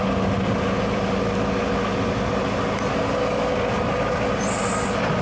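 New Holland skid steer loader's diesel engine running steadily, with a brief high whine about four and a half seconds in.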